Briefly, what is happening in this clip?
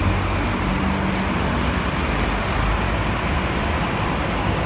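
Steady engine rumble of city traffic blended with distant jet airliners on the taxiway.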